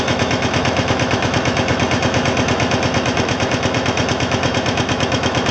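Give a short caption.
Heavy demolition excavator's diesel engine running steadily, with a fast, even rattling pulse throughout.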